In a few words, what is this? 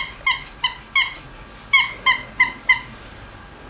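ferret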